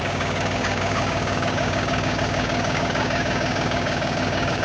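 Tractor's diesel engine idling steadily with a fast, even firing beat.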